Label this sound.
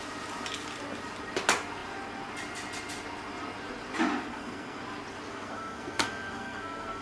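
knock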